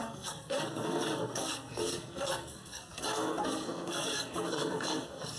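A wooden spatula scraping dry-roasted semolina and sugar around a nonstick kadhai in repeated stirring strokes, roughly one a second. The mix is being fried dry with the sugar starting to melt, before any water goes in.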